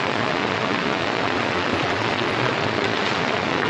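Steady, even rushing of water, with no engine or other distinct sound standing out.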